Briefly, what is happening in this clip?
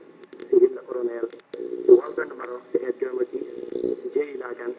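Speech from an old film soundtrack, thin and muffled, with scattered crackles and clicks.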